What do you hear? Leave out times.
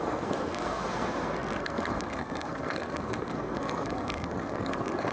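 Steady rushing noise of a bicycle riding on a wet street: tyres on wet pavement and wind on the bike-mounted camera's microphone. Several sharp knocks break in at irregular moments.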